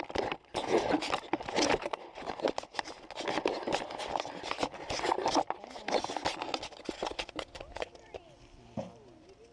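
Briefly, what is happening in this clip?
Indistinct voices of several people talking, mixed with scattered clicks and rustling close to the microphone.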